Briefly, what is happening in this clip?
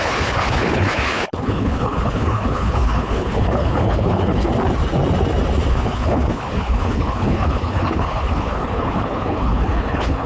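Wind rushing and buffeting the microphone through the open window of a moving taxi, over steady road and engine noise.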